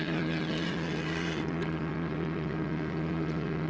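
A steady, low engine hum runs without a break. Over the first second and a half, a brief higher whirring hiss sweeps across it.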